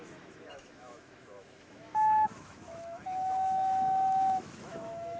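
A simple wooden flute playing slow, held notes: a short high note about two seconds in, then long, steady lower notes, with small breaks between them.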